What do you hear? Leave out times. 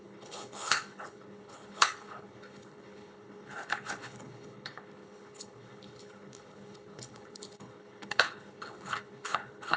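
Knife chopping garlic, ginger and onion on a wooden chopping board.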